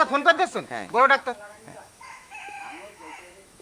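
A rooster crowing in the background, a fainter drawn-out call from about two seconds in.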